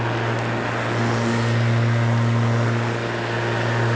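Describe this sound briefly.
Spear & Jackson S4037CR 40V cordless rotary lawnmower running as it is pushed across the lawn cutting grass: the electric motor and spinning blade give a steady low hum over a rushing noise.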